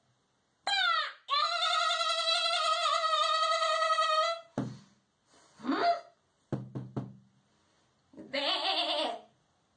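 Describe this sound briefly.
A puppeteer's voice giving high-pitched character cries: a rising wail.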